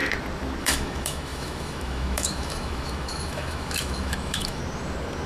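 Eggs being cracked into a glass mixing bowl: a few sharp, separate clicks and taps of eggshell and a fork against glass, spread across a few seconds.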